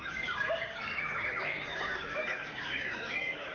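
Many caged white-rumped shamas (murai batu) singing at once in competition, a dense, continuous tangle of overlapping whistled phrases from several birds.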